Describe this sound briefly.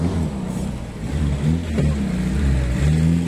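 Vehicle engine revving up and down again and again.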